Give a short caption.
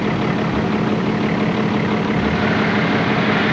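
Off-road vehicle's engine idling steadily, an even low hum that holds the same pitch throughout.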